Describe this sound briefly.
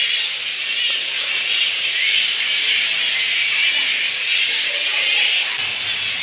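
A roosting colony of little red flying foxes, a dense, continuous chorus of many high squeaks and chatter.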